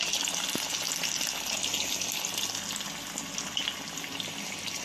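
Carrot vadas deep-frying in hot oil in a kadai: a steady sizzle with many small crackles and pops.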